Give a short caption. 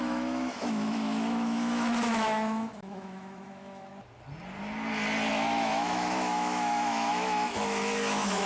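Rally cars flat out on a gravel stage, four passes one after another. Each engine revs hard, rises and drops through gear changes, with a hiss of gravel under the tyres. The sound is very loud, close to overloading.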